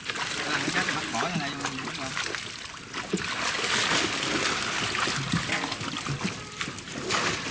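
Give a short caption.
Water splashing, sloshing and trickling as a long-handled dip net scoops fish out of a shallow netted enclosure crowded with thrashing fish, with water streaming back through the mesh.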